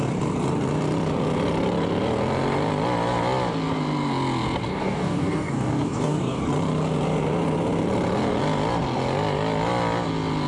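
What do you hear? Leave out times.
Onboard racing lawn mower engine at high revs.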